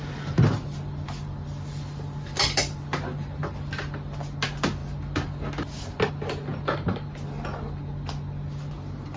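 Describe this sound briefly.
Irregular knocks and clicks of furniture and household objects being handled.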